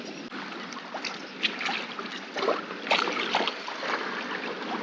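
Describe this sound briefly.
Lake water lapping and trickling in a steady wash, broken by a few short, sharp splashy clicks.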